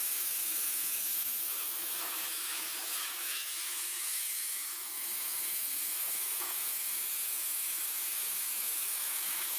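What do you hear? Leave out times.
Homemade sandblaster blasting dried sand with compressed air onto a rusty brake drum.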